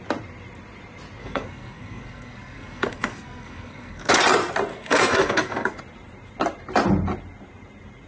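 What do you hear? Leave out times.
Thin plastic bottle crackling and clicking in short, irregular bursts as a hot soldering iron is pushed through its wall to melt holes.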